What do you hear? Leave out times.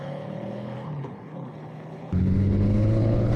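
Motorcycle engine pulling away.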